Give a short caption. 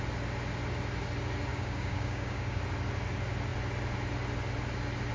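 Steady hiss of white and pink noise over a low, steady hum.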